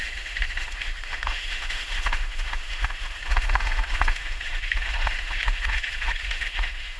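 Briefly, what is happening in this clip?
Mountain bike riding fast over a snowy, stony track: heavy wind rumble buffeting the microphone, with the tyres hissing and crunching over snow and gravel and the bike rattling and knocking over stones.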